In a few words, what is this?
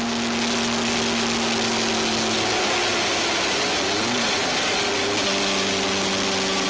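vehicle engine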